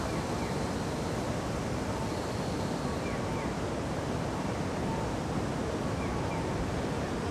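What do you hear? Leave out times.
Steady city street ambience, a constant wash of traffic and urban noise.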